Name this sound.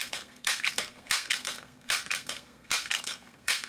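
air pistol pump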